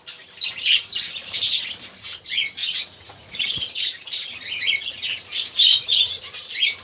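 A flock of budgerigars chattering and chirping in irregular bursts, with wings flapping now and then as birds shift between perches.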